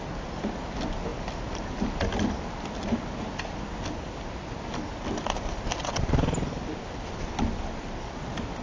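Scattered sharp clicks and taps, with a few dull thumps around the middle, from birds landing on and pecking at a seed feeder close to the microphone.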